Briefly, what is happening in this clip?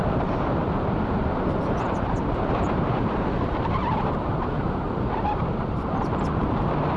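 Steady rush of wind buffeting the microphone of a selfie-stick camera during a tandem paraglider flight.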